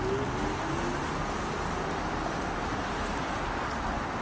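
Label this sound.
crossing bell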